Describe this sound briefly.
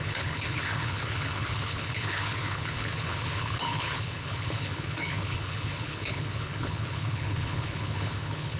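Bok choy sizzling in a wok in a little oil, water and stock, with a few sharp clacks of a wooden spatula against the pan as it is stirred, over a steady low hum.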